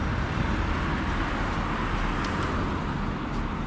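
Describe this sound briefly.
Busy road traffic: cars and trucks passing close by one after another over a steady low rumble.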